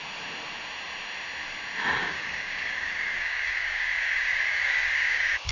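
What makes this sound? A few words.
breathing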